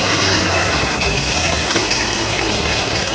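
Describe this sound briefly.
A touring motorcycle trike running at low speed as it rolls closer across grass.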